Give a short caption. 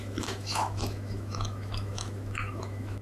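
Close-miked biting into a Nestlé Drumstick vanilla ice cream cone's topping of roasted peanuts and chocolate sauce.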